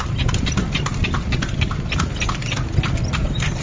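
Hooves of a horse pulling a kalesa, a horse-drawn carriage, clip-clopping on a paved street: a steady run of sharp clops, about three to four a second, over a low steady rumble.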